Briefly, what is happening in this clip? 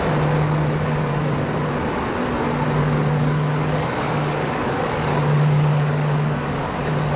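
Busy railway platform ambience: many voices talking and people moving about, with a low steady drone that comes and goes.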